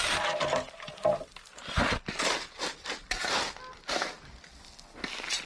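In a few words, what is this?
shovel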